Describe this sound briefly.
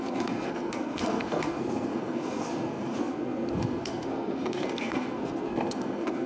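Cardboard shipping box being handled and turned over on a table: scattered taps, knocks and scrapes.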